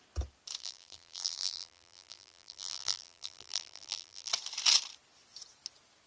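Thin craft wire being wrapped by hand around a wire-frame jewelry piece: irregular scratchy rasps and small clicks as the wire is pulled through and tightened, with one low knock about half a second in, stopping shortly before the end.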